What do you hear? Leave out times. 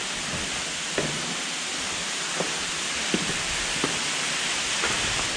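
Steady rushing of water in the gorge.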